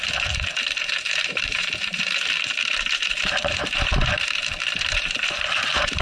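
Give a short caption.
Underwater crackle of snapping shrimp around a bridge piling: a steady, dense bed of fine clicking heard through the camera housing.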